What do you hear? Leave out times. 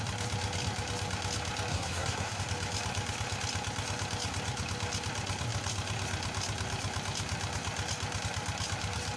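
Small single-cylinder diesel engine driving a tubewell pump, running steadily with an even, rapid beat, while water gushes from the outlet pipe into the brick tank.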